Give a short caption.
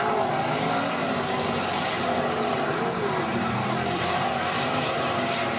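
Several non-wing sprint cars racing, their V8 engines' pitch rising and falling in waves as the drivers lift and get back on the throttle through the turns.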